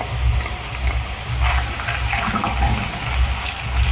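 Chopped onions frying in hot oil in a wok, a soft steady sizzle, as ginger-garlic paste is added to them, with a few short brief sounds about halfway through.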